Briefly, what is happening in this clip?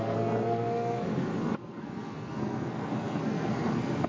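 Ferrari engine accelerating hard several times, its pitch climbing through each gear and dropping at the upshifts, under loud wind and road noise.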